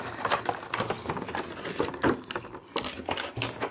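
Clear plastic blister packaging and card being handled: scattered light clicks, taps and crinkles, with a sharper knock a little over two seconds in.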